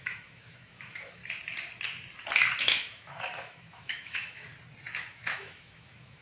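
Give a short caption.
Plastic toy building blocks clicking and clattering against each other and the tiled floor as they are picked through and snapped together: irregular sharp clicks, a few of them louder.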